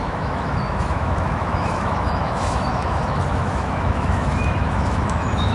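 A horse walking on grass, its hooves landing in soft, uneven footfalls.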